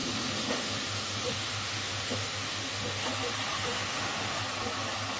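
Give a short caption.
Oil sizzling steadily in a pot as minced garlic, bay leaves and whole spices fry.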